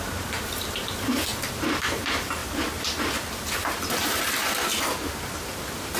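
Plastic MRE cookie pouch crinkling and rustling as a hand digs in for a toffee cookie: scattered soft crackles and clicks, with a brief louder cluster near the end.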